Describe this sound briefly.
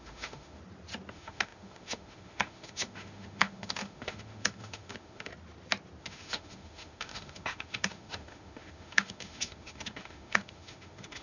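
Tarot cards being drawn from the deck and laid down one by one on a cloth reading mat.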